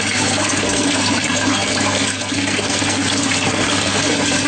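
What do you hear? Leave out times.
Aquarium filter outflow splashing and gurgling steadily into shallow tank water, the falling streams churning up bubbles, over a steady low hum.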